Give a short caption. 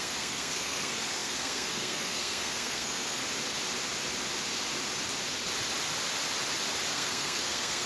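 Steady rain falling on rooftops and streets, a dense, even hiss.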